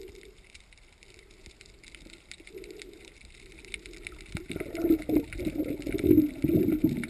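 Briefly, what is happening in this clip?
Muffled underwater sound heard through a GoPro's waterproof housing.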